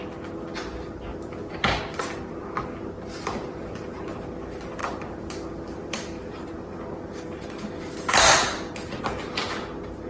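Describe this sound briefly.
Vinyl decal sheets and plastic dirt-bike panels being handled on a table: scattered small rustles and clicks.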